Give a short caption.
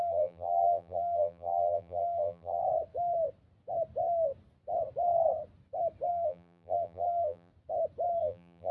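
Spotted doves cooing: low cooing notes repeated in quick runs, one after another, with only short breaks. Faint chirps of other small birds sound now and then above them.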